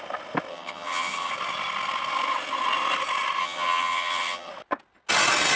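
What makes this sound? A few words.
woodworking tools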